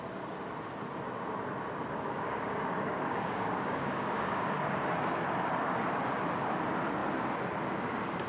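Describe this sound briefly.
Steady machinery and vehicle noise from a construction site, swelling and easing.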